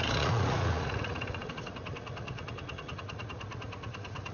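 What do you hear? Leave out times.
TVS Apache RTR 160's single-cylinder four-stroke engine running with engine flush oil in it, being blipped by hand.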